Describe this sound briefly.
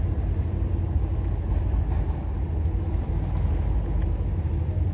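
Steady low rumble of a large motor yacht under way at slow speed, with a faint steady hum.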